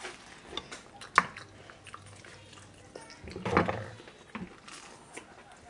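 Close-up mukbang eating sounds of a child biting and chewing a breaded fried chicken cutlet: soft mouth clicks, a sharp bite about one and a half seconds in, and a louder, longer bite near four seconds.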